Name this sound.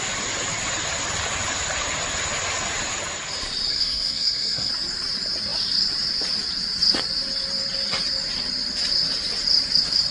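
insects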